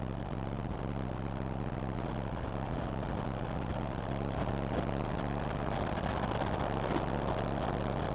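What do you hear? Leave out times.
Steady low drone of a large car ferry's engines and deck machinery, heard on the open top deck, with wind noise throughout.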